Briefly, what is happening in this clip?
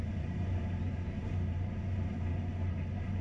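An engine running steadily with a low hum.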